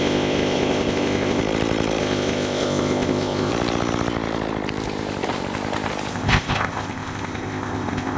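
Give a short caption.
Chainsaw running steadily.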